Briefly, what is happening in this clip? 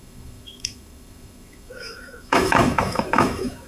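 Plastic joints and parts of a 1:18-scale Acid Rain World Camelbot figure clicking as its limbs are repositioned by hand.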